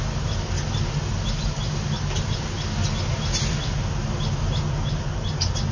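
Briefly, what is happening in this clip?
King quails chirping.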